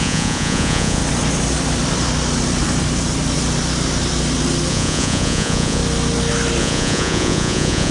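Pressure washer running steadily: a low engine drone under the constant hiss of the water spray.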